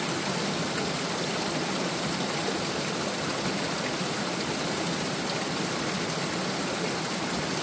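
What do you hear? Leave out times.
Meltwater of a small mountain stream running and splashing over rocks among melting ice, a steady rush of water.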